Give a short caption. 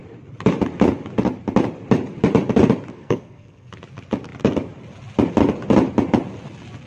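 A fireworks display: an irregular series of sharp bangs and pops from aerial shells and cakes, often several in quick succession.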